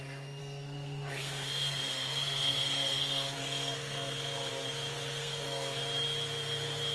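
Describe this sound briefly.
Random orbital sander running steadily on an epoxy-and-wood tabletop, with a high whine over a lower hum. The tone shifts a couple of times.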